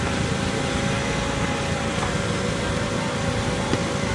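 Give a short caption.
Concrete pump truck and concrete mixer trucks running steadily: a continuous engine drone with several steady whining tones over it.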